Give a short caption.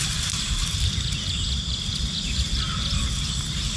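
Steady low wind rumble on the microphone under a continuous high-pitched insect drone.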